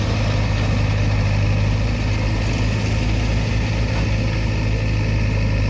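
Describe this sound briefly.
Heavy diesel engine running steadily with a deep hum.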